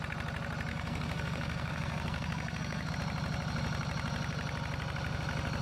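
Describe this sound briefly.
Single-cylinder diesel engine of a two-wheel walking tractor running under load, a rapid, even chugging, as it drives the mud-caked wheels and a loaded trailer through deep mud.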